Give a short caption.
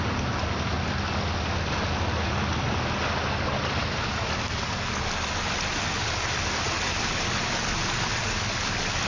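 Bicycle tyres ploughing through floodwater: a steady rush and splash of water, with wind rumbling on the microphone.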